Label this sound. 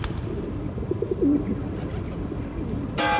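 church bell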